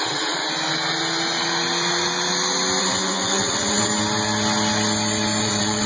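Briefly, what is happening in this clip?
Align T-Rex 500 flybarless electric RC helicopter spooling up.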